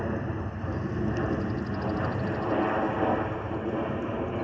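Steady jet rumble from a Boeing 737-800's CFM56-7B turbofan engines as the airliner passes overhead.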